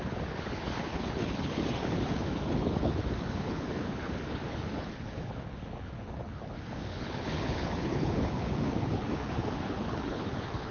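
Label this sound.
ocean surf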